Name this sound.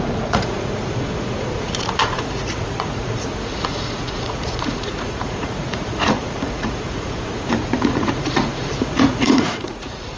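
camera housing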